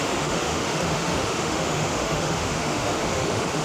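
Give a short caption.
Steady rush of a mountain stream's water running over rocks.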